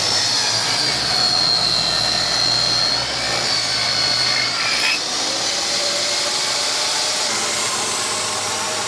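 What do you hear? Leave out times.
Portable jobsite table saw running and ripping along a long 5/4 by 6 wooden trim board, the blade raised about 1.5 inches to cut a blade-width relief off the back of the board.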